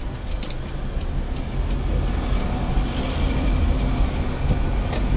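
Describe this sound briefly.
Car cabin noise: engine and tyre rumble as the car drives slowly along a street.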